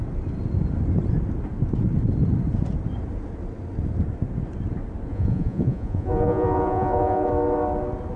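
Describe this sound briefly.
Double-stack container train's cars rolling past: a steady low rumble that swells louder several times.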